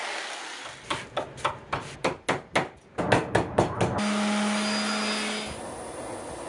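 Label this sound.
jigsaw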